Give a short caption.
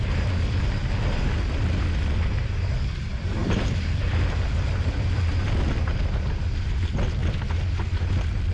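Wind buffeting the microphone in a steady low rumble as a mountain bike rolls down a dirt trail, with tyre noise on the dirt and occasional knocks and rattles from the bike over bumps.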